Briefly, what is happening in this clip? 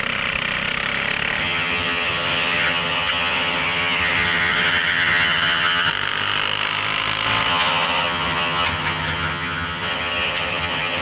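Onboard sound of a racing kart's Briggs & Stratton Animal four-stroke engine under race load, its revs rising and falling with each corner and straight. A few isolated sharp clicks are heard over it.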